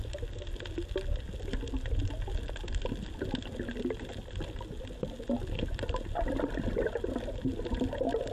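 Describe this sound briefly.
Underwater water noise heard through a waterproof camera housing: sloshing and rumbling with irregular bubbly gurgles and scattered clicks and knocks as the diver moves.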